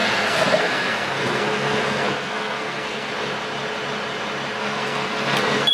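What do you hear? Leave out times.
Truck's Cummins diesel engine idling steadily, heard from inside the cab.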